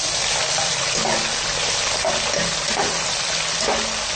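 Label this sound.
frying onions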